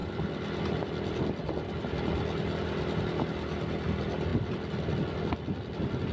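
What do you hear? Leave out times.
Motorcycle engine running steadily at road speed, with wind rushing over the microphone.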